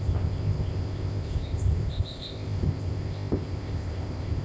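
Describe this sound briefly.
Outdoor ambience: a steady low rumble, with a few short, faint bird chirps.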